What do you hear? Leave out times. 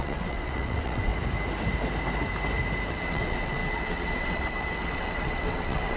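Passenger multiple-unit trains passing slowly with a steady rumble and a continuous high-pitched wheel squeal that holds one pitch throughout.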